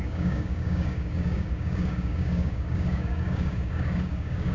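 Engines of the Dumai Express passenger ship running loud and low as it comes alongside to berth, a steady deep rumble.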